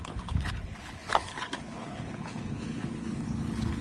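Roadside traffic: a few scattered clicks and knocks, then a motor vehicle's engine approaching and growing steadily louder.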